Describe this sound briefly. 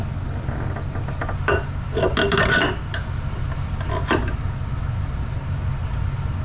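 Hammer blows driving a chisel against a stripped, seized bolt head to make it bite and get a grip.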